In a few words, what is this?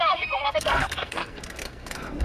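shouting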